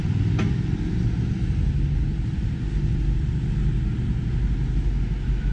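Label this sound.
street traffic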